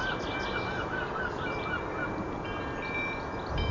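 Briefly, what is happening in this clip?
Wind chimes ringing, several long metal tones starting at different moments and overlapping.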